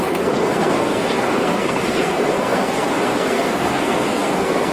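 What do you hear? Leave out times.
Gummy bears sizzling and crackling loudly under freshly poured molten copper as they melt, smoke and burn.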